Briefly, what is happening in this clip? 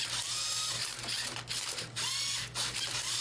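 Lego Mindstorms EV3 MindCuber robot solving a Rubik's Cube.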